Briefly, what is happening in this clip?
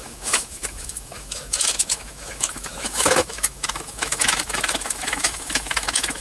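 Plastic parts of a Gtech AirRam cordless vacuum clicking and tapping as they are handled and fitted together, with a few sharper knocks.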